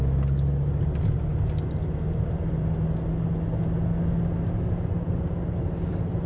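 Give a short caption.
Car driving, heard from inside the cabin: a steady rumble of engine and road noise.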